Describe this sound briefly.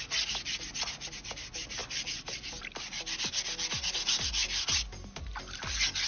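Wet sandpaper rubbed in quick back-and-forth strokes over a white cement sculpture, with two short pauses.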